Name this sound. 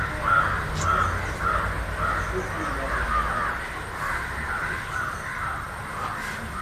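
crow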